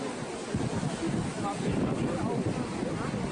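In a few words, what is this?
ocean surf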